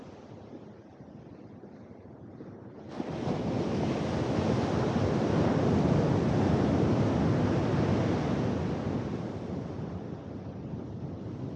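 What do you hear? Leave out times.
Surf breaking on a sandy beach.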